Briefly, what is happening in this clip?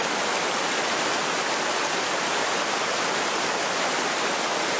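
Small waterfall cascading over mossy boulders into a pool on a mountain headwater stream: a steady, unbroken rush of falling water.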